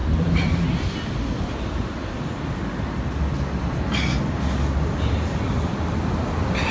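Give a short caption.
Outdoor street background: a steady rumble of traffic and wind noise with faint voices, broken by a few short clicks.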